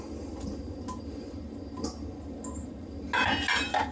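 Kitchenware clinking: a few faint ticks, then a quick run of sharp, slightly ringing clinks near the end, as vegetables are tipped from a can into a salad bowl.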